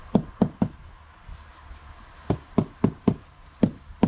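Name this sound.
knocking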